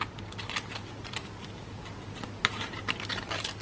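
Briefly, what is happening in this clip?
Green-cheeked conure biting and tearing at a twisted printer-paper treat parcel: irregular crinkling, crackling and ripping of the paper.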